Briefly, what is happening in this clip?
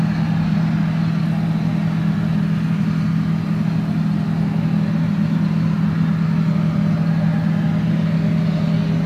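John Deere combine harvester running steadily under load while harvesting wheat: a constant low engine and threshing-machinery drone with a strong hum.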